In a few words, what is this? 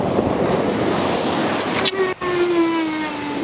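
surf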